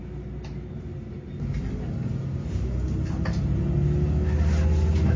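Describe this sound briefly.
MAN city bus engine running steadily while the bus stands at the stop.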